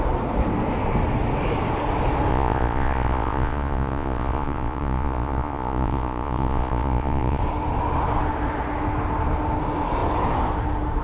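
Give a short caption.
Wind rushing over the microphone while riding a bicycle: a steady low rumble with a constant faint whine running through it.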